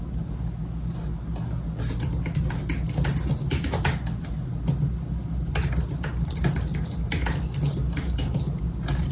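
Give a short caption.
Typing on a computer keyboard: runs of key clicks at an irregular pace with short pauses between them, over a steady low hum.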